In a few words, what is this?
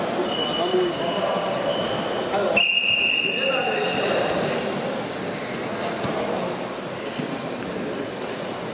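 whistle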